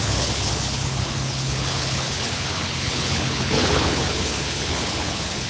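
Water spraying with a steady loud hiss from a fire-sprinkler line broken by the boat's tower, over a low steady hum.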